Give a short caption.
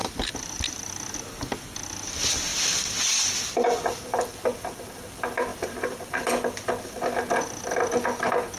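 Brass and glass parts of a small homemade engine clinking and tapping as they are handled by hand. The irregular clicks, some with a short ring, come in two spells.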